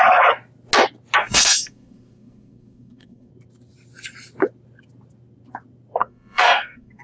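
A ball rolling down a ramp, a steady rolling noise growing louder that stops about half a second in. Roughly half a second later comes a sharp knock as it lands on the floor after falling off the table, then two more knocks. Scattered light clicks follow, with another sharp knock near the end.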